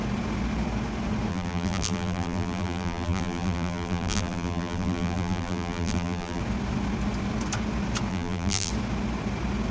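A steady low machine hum, with about six light metallic clicks scattered through it as pliers work the drum brake shoes and adjuster hardware; the sharpest click comes near the end.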